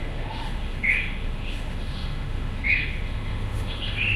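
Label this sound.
bird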